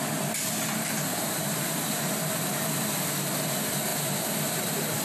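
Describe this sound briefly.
Steady hum of a glassworks factory floor.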